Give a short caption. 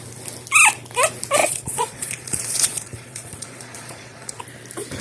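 Three-week-old French bulldog puppy squeaking and whimpering.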